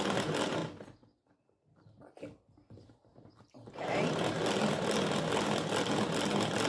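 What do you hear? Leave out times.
Tupperware Saetta Chef hand-cranked whisk being turned fast as it whips egg whites: its plastic gears give a loud, even, whirring rattle of rapid clicks.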